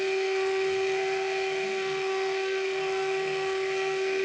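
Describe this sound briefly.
Spindle of a MillStep PAX6050V2 CNC milling machine whining steadily while a small end mill cuts slots into a plastic plate, over a hiss from the nozzles aimed at the cutter.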